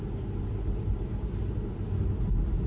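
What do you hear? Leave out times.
Tesla's tyres on a wet road, heard from inside the cabin as a steady low rumble of road noise.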